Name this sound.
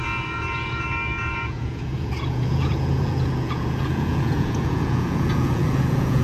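hi-rail truck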